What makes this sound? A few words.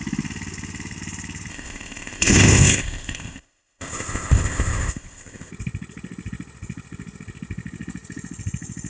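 small engine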